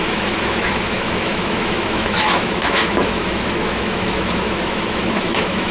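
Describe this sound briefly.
Fried boondi simmering in sugar syrup over a low flame: a steady low sizzle.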